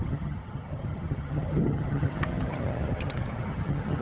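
Wind buffeting the camera microphone: an uneven low rumble that swells and eases, with a few faint ticks in the second half.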